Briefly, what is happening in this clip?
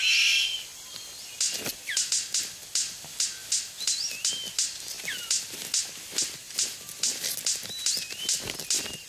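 Male superb bird-of-paradise courting a female.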